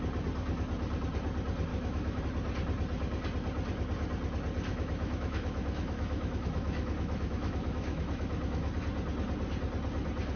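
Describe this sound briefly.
Screw-type oil expeller press running steadily under load: a continuous mechanical drone with a low hum and a constant fine clatter.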